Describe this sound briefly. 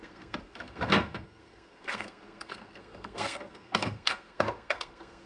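Aftermarket plastic taillight assembly knocking and clicking against the car's body as it is pushed into its opening and seated, a series of sharp separate knocks.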